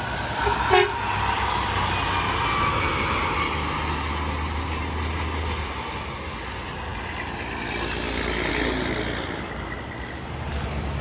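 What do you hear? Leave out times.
Heavy trucks passing on an interstate highway, a steady low engine drone that swells as they go by, with a truck horn tooted briefly.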